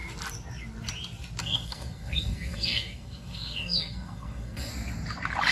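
Small birds chirping in short calls. Near the end, a hooked fish splashing on the water's surface as it is pulled in on the line, the loudest sound here.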